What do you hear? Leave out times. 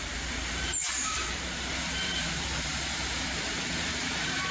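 Heavy diesel trucks running at low speed through a tight hairpin, with many short, sharp air-brake hisses.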